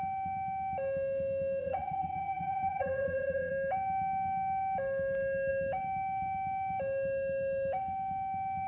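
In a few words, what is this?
level-crossing alarm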